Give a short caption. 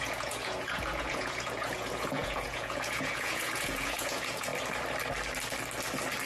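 Whole fish deep-frying in hot oil in a wok, a steady sizzle with many small crackles and pops.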